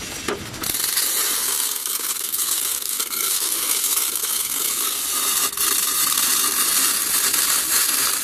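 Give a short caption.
Electric arc welding on steel tube.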